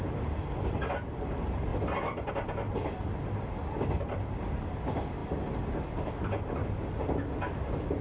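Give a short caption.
Electric train running along the line, heard from inside the cab: a steady rumble of the running gear with irregular clicks of the wheels passing over the track.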